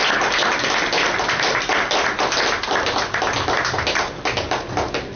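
Audience applauding, many hands clapping together, the clapping thinning out and getting quieter near the end.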